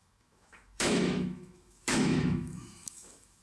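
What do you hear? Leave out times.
Hammer striking a large toughened glass pane.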